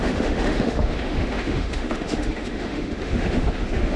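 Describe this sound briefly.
Wind buffeting an action camera's microphone as a mountain bike rolls along a dirt singletrack, with a heavy rumble of tyres and frame over the rough ground and scattered small rattles.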